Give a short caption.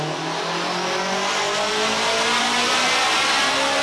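Turbocharged Honda S2000 four-cylinder engine making a pull on a hub dyno.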